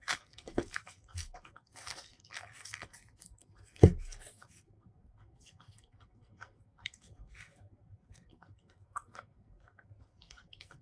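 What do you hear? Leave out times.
Paper wrapping on pieces of durian flesh crinkling and rustling as fingers handle it and peel it back.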